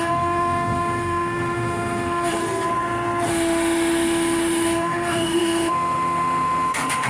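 Steady machinery whine made of several held tones, its lowest tone cutting out and back in a few times. About six and a half seconds in comes a sharp bang, followed by a few lighter knocks.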